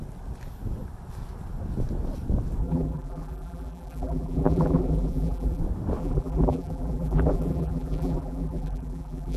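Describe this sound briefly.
Wind buffeting a phone microphone in gusts, with footsteps crunching on a gravel path.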